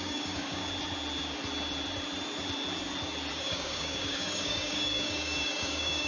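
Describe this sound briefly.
CNC milling machine's end mill cutting an aluminum part under coolant spray: a steady spindle whine over the hiss of the cut and coolant.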